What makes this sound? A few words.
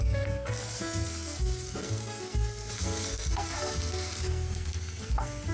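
frying pan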